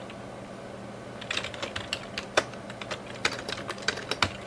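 Typing on a computer keyboard: a single keystroke, then an irregular run of quick keystroke clicks starting about a second in.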